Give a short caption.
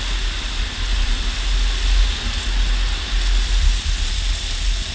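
Automatic rollover car wash running: a steady hiss of brushing and water spray.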